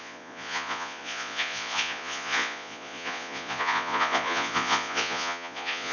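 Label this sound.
foam mannequin head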